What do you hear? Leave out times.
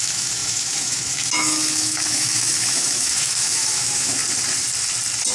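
Sliced onions sizzling in hot oil in a kadai, a steady high hiss.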